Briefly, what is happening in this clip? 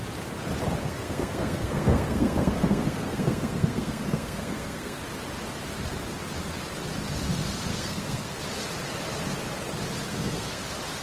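Steady rain with rolling thunder.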